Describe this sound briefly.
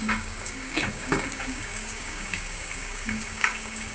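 Hot oil in a frying pan ticking and popping now and then over a faint steady hiss.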